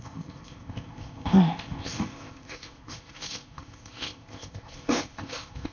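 Two people biting and chewing food close to the microphone: soft wet mouth noises and small crunches, with a brief hummed "mm" about a second in.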